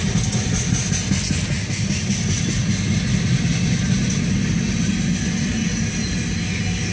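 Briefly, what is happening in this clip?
Freight train rolling steadily past close by: the continuous rumble of freight cars' steel wheels on the rails.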